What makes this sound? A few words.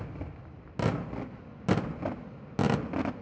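fireworks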